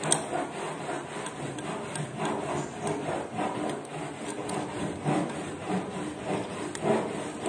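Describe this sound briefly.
Hex key turning the small screws in the metal flange of a Ka-band VSAT transceiver feed part: close metal-on-metal handling with many fine clicks and rubbing.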